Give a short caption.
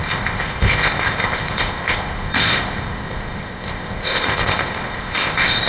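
A metal spatula scraping and cutting through the sealed plastic film lid of a jelly-drink cup.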